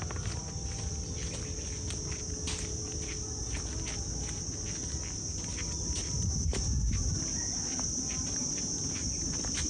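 Insects chirping in a steady, unbroken high-pitched trill, with light footsteps on a path. A brief low rumble about five and a half seconds in is the loudest moment.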